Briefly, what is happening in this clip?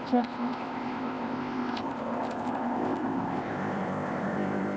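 Nissan 350Z's 3.5-litre V6 with a custom exhaust, driven hard on track.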